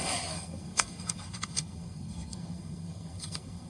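Scattered light metallic clicks and taps, about eight over three seconds, from an open-end wrench working on a diesel injector line nut, over a faint steady low hum.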